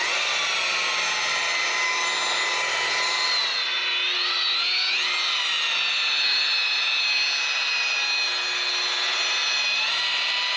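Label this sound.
rotary polisher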